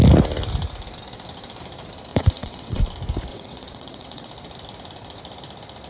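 Coocher 62cc two-stroke chainsaw engine firing with the choke on full and dying within the first half-second, then a few light clicks a couple of seconds later and near quiet.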